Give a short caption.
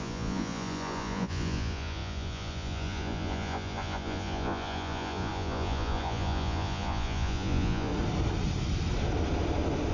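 Pressure washer spraying down a tractor.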